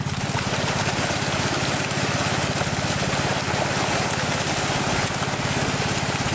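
Large netted fish thrashing and splashing hard at the water's surface, a dense churning of spray. Underneath, a small engine runs steadily.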